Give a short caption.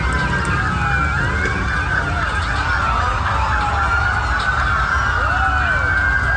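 Several police motorcycle sirens sounding at once, their rising and falling wails overlapping, with a low rumble underneath.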